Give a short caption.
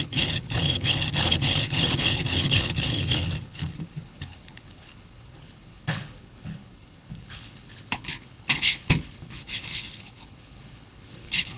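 Small plastic brick-built toy race car rolled and handled on a wooden table.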